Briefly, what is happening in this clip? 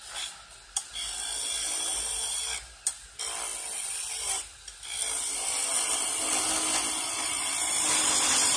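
A chisel cutting a wooden handle blank spinning on a manual wood lathe.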